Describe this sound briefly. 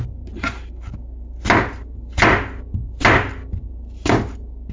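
Chef's knife slicing apples on a plastic cutting board: over a dozen sharp chops of the blade meeting the board, at an irregular pace with pauses between runs of cuts.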